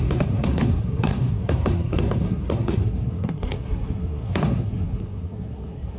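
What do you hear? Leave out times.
Aerial fireworks display: shells bursting in an uneven run of sharp bangs, often several close together, over a continuous low rumble.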